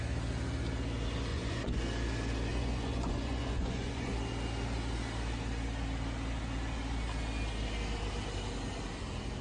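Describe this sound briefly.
Subaru Crosstrek's flat-four engine idling steadily, with a few sharp knocks of its doors being handled.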